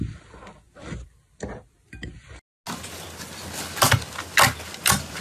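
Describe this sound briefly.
Hands squeezing and folding glossy slime, making rapid sticky clicks and crackles.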